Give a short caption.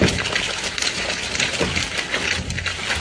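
A whole peeled watermelon being bitten and torn apart by mouth: a quick run of wet, crunching, squelching bites as the flesh breaks up.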